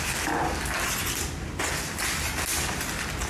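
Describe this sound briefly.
Baking paper rustling and crinkling as it is peeled away from a rolled cake on a plate.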